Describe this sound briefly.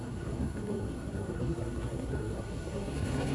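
One of the Hakone Tozan Railway's oldest electric cars running uphill, with a steady rumble from wheels and rails.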